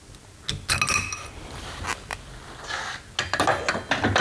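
Metal parts of a pump being handled on a workbench: a sharp metallic clink with a brief ring about a second in, then a cluster of knocks and scraping clatter near the end.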